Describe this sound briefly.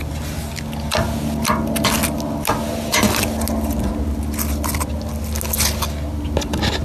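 Orange slime being stretched, pulled apart and handled by hand.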